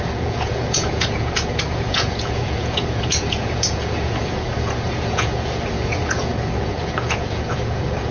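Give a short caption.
A person chewing pork chop with gravy close to the microphone: wet mouth clicks and lip smacks.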